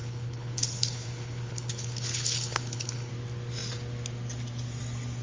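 Pinstripe tape rustling as it is pulled and pressed onto the floor, with a few short sharp clicks in the first half, over a steady low hum.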